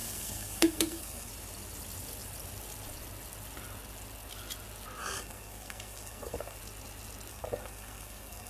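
Cola poured from a can into a glass ends in drips, with a sharp clink about half a second in. A brief fizzy hiss follows, then a few soft swallowing sounds as the cola is drunk.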